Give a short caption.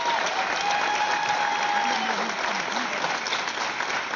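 Audience applauding steadily after a choir performance, with several held shouted cheers rising above the clapping.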